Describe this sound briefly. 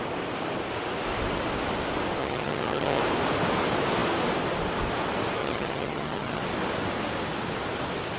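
Heavy storm surf breaking on basalt rocks: a steady roar of white water that swells louder several times as big waves crash. Some wind buffets the microphone.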